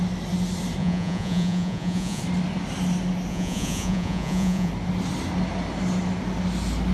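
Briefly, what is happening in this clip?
Class 43 HST diesel power cars passing at speed, a steady engine drone over the rumble of the wheels on the rails.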